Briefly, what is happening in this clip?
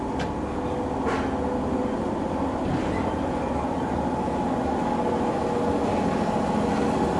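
JR 115 series electric multiple unit pulling away from a station. Its traction motors hum and rise in pitch as it gathers speed past the listener.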